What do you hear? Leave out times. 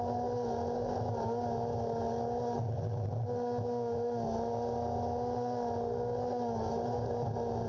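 Craftsman garden tractor engine running steadily while plowing snow, its pitch dipping briefly now and then.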